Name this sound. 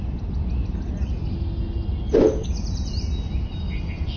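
wooden trough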